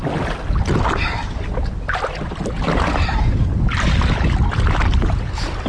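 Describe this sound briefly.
Wind buffeting the microphone in irregular gusts with a deep rumble, over water slapping against the hull of a drifting jet ski.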